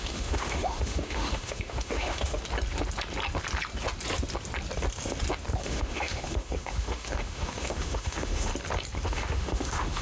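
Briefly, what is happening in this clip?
Close-miked chewing and lip-smacking while eating grilled pork: loud, wet mouth sounds made of a dense run of clicks and smacks over low thumps.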